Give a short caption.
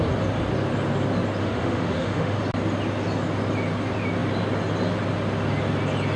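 Steady outdoor background noise.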